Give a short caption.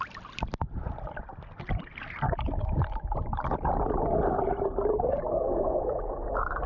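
Sea water and wind noise at the beach: a steady, rough wash.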